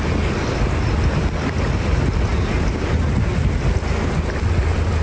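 Steady heavy rain and wind rumbling on the microphone, mixed with a car engine and the rush of water as a white BMW X5 drives through floodwater on a flooded road.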